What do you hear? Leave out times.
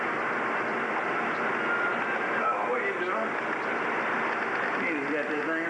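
Indistinct chatter of several voices over a steady background of room noise, too blurred to make out words.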